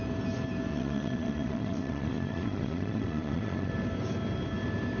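Helicopter in flight heard from inside its passenger cabin: a loud, steady low rumble from the rotor and turbine, with steady whining tones on top.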